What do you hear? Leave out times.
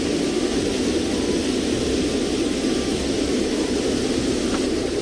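Steady roar of white water rushing over boulders in river rapids, an unbroken rushing noise.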